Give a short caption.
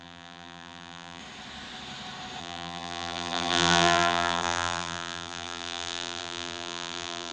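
Steady road noise of a car driving on a highway.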